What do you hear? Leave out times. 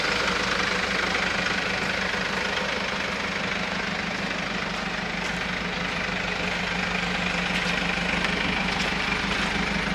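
Mercedes-Benz Sprinter van's diesel engine idling steadily.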